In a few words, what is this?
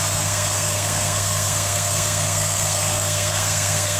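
pond pump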